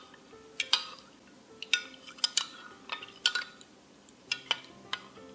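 Metal spoon stirring yeast, salt and water in a glass measuring jug, clinking against the glass about ten times at uneven intervals.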